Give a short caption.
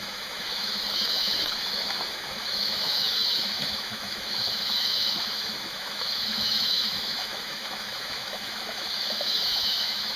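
Small waterfall trickling over rock into a shallow pool: a steady rush of running water.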